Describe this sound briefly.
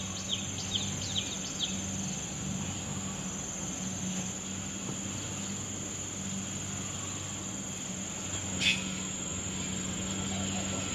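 Outdoor countryside ambience: a steady high-pitched insect drone over a low, steady motor hum.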